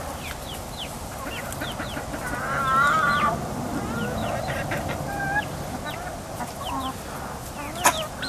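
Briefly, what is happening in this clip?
Backyard hens clucking and calling in short, wavering notes while they feed, with many short, sharp ticks from beaks pecking at the food bowl and the ground.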